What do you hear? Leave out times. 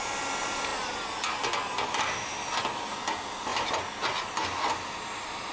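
AC TIG welding arc on an aluminium bumper: a few clicks.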